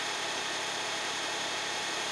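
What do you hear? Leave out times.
Kubota RTV X1100C utility vehicle's three-cylinder diesel engine idling steadily after a cold start, heard close to the exhaust.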